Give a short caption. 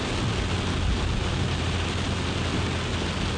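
A moving Suzuki Jimny: steady road and wind hiss over a low engine hum, with a few short low thumps.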